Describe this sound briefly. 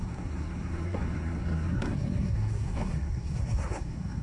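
A kitchen knife scoring slits into a whole raw katla fish on a banana leaf: soft cuts and scrapes.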